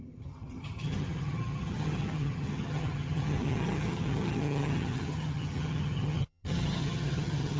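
A small motor scooter engine comes in about a second in and runs at low speed as the scooter is moved off. It drops out briefly near the end.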